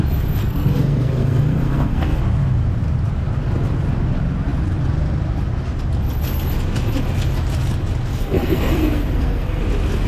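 City street traffic: a steady low rumble of car and tuk-tuk engines running and passing.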